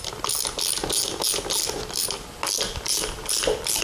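Ratchet of a small inch-pound torque wrench clicking in a quick run of strokes, about three clicks a second, as the lock-retainer screws on a planetary gear carrier are tightened to 30 to 50 inch-pounds.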